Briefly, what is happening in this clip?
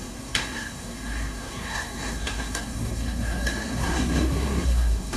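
Metal spoon stirring and scraping inside a stainless steel pot while garlic and onion sizzle in hot oil.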